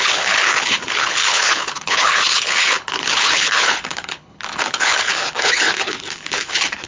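Inflated 260-size latex twisting balloons rubbing and scraping against each other and against fingers as two bubbles are twisted together, a dense scratchy rustle with one brief pause a little past halfway.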